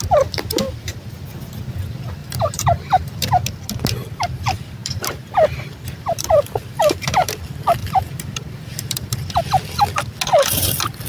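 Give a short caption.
Grey francolin giving soft, short falling clucks, many in loose runs, mixed with faint clicks from pecking at dry soil.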